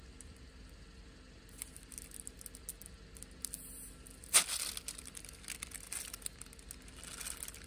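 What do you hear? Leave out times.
A car engine idling steadily, with the crinkle and click of plastic piping bags and water beads being handled.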